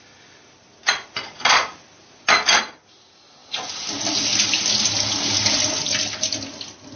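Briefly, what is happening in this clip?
A plastic box grater knocked several times in quick succession on a hard surface to shake out grated potato, two rounds of knocks.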